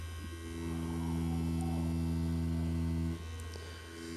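Rotary pen tattoo machine running with a steady hum as its needle works lines into practice skin. The hum thins out twice: briefly at the start, and for about a second just after three seconds in.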